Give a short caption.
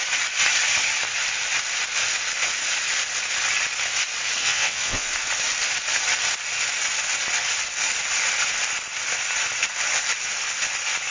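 Fish pieces rubbed with salt and turmeric frying in hot oil in an aluminium kadai: a steady sizzling hiss with many small crackles and spits of oil.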